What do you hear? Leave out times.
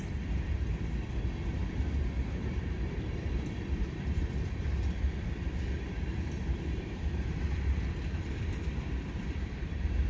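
Freight train of tank cars rolling slowly past: a steady low rumble of steel wheels on the rails, with a few faint brief clicks now and then.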